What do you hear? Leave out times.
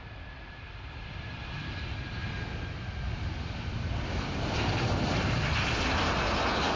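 Airbus A330-200 jet airliner's twin Rolls-Royce Trent 700 turbofans at takeoff thrust as it rolls down the runway and lifts off.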